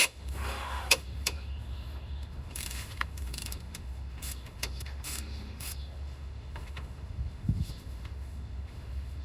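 Breaker bar and socket being worked on a seized rear brake caliper bracket bolt: a run of sharp metallic clicks and clanks as the tool is fitted and strained against the bolt, over a steady low hum.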